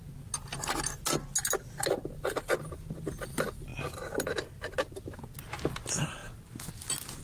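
Irregular metallic clicks and clinks from hand work on the brake pedal assembly under the dashboard, many short taps coming in quick, uneven runs.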